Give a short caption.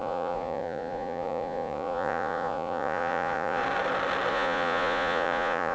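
Radio receiver noise, which the uploader presents as Jupiter's radio emission.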